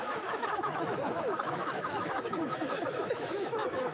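A large crowd of men laughing and chattering together, many voices overlapping, with a brief hiss about three seconds in.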